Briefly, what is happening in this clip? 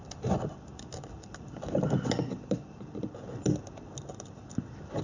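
Small flat-blade screwdriver picking and scraping at the 40-year-old set resin and copper windings of a Honda CB250N ignition stator: irregular clicks and scrapes of steel on hard resin, with a few louder knocks scattered through.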